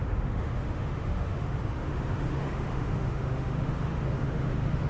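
Steady street traffic: a continuous low hum of motorbike and car engines on the road.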